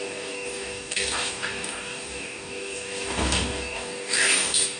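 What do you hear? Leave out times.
Water splashing and dribbling in a small plastic bath scoop that a baby macaque is standing in.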